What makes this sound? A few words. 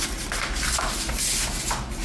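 handling noise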